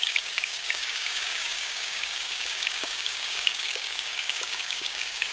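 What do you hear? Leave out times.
Raw chicken drumsticks frying in hot oil: a steady sizzle that starts suddenly as the first leg goes into the pan, with small crackles and pops throughout as more legs are laid in.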